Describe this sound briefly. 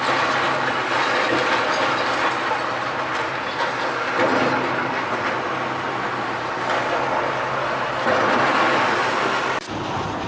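Hydraulic excavator's diesel engine running steadily as it demolishes a concrete building.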